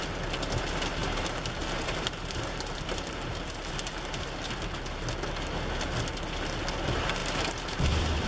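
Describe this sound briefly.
Torrential rain drumming on a car's roof and windshield, heard from inside the car as a loud, steady hiss.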